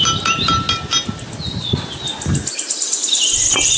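Birds chirping and twittering in quick high calls that grow denser toward the end. Before that, a short run of light clinking, chime-like notes, about five a second, stops about a second in.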